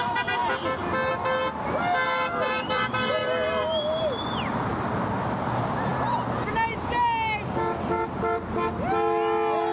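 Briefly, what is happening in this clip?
Passing cars honking their horns again and again, in short and long blasts of different pitches, over steady traffic noise. People on the corner whoop and cheer between the honks.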